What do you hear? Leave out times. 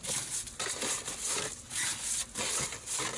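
Close-up rustling and scraping of a black fabric bag being rummaged through by hand, in quick irregular strokes.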